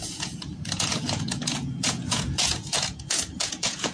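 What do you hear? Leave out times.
Metal spoon clicking and scraping against a bowl in a quick, irregular series of light clicks while a thick yeast paste is stirred.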